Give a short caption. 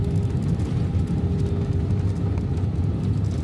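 Airbus A319 cabin noise during landing: a steady, loud rumble of the engines and airflow, with a faint hum that slowly drops in pitch.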